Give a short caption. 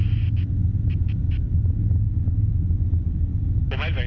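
Alisport Yuma ultralight's engine and propeller running steadily, heard inside the cockpit.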